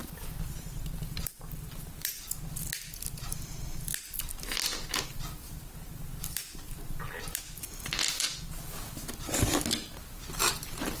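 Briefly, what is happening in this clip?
Hand-held glass cutter scoring and snapping small strips of mosaic glass: a string of sharp clicks and snaps at irregular intervals, over a low steady background hum.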